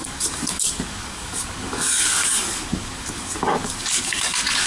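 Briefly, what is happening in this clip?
A square sheet of origami paper being folded and creased by hand on a tabletop: many short rustles and swishes as the paper is slid and smoothed, with sharp crackles where folds are pressed flat.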